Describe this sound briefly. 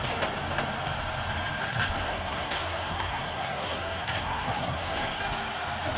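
Automatic PVC window-frame welding and corner-cleaning line running: a steady machine hiss with scattered clicks and knocks from the corner-cleaning unit and conveyor as a frame is handled.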